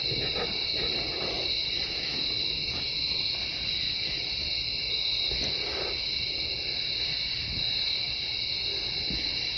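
A steady chorus of night insects trilling high and unbroken, with a few faint soft knocks and rustles.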